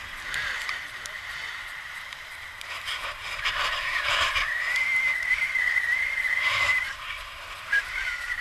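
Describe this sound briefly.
Wind rushing over the camera microphone during a tandem paraglider flight, a low buffeting rumble with a few louder gusts, over a steady high whistling tone that wavers now and then.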